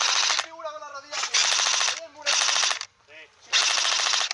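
Airsoft rifle, the Magpul PTS RM4 replica, firing on full auto in four short bursts of rapid, evenly spaced shots, with brief pauses between them.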